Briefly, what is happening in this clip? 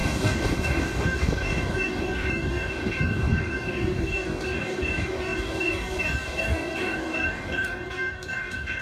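A double-stack container freight train rumbling and clattering past.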